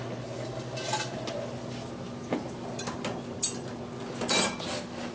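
Dishes and cutlery clinking in an open dishwasher's racks: a few separate clinks, with one louder clatter about four and a half seconds in, over a faint low steady hum.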